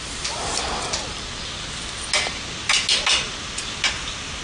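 A clarinet bell being handled: scattered sharp clicks and taps, with a quick run of three about three seconds in.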